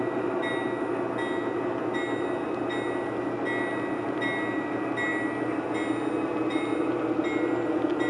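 O scale model freight cars rolling steadily along the track, with a continuous rumble of wheels on rail. A short high ringing tone repeats about every two-thirds of a second over it.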